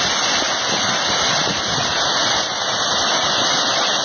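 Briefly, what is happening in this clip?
Steady rush of water pouring over a concrete stepped spillway weir on a river running full after rains.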